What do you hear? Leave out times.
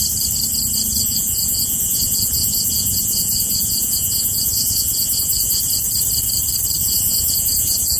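Night insects chirping in a steady chorus: a fast, even high trill over a thin high hiss of other insects.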